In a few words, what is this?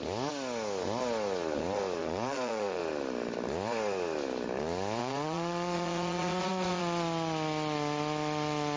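chainsaw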